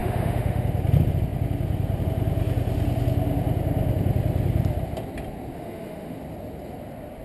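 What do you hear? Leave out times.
Cruiser motorcycle engine running while riding, with wind on the microphone.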